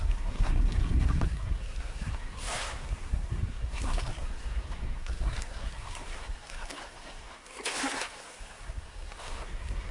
Most Kolejowy, Nadbrzeżna, Gorzów Wielkopolski, Polska - North riverside of Warta under the railway bride.
North riverside of Warta under the railway bride. The recording comes from a sound walk around the railway locations. Sound captured with ZOOM H1.